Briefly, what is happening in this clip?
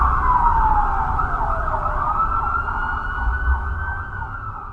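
Emergency vehicle siren wailing, its pitch sweeping slowly up and down with a faster warble over it and a low rumble underneath.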